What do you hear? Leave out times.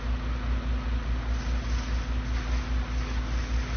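Fire engine's diesel engine running steadily, a deep rumble with a fast, even throb, while it drives the pumps and aerial ladder.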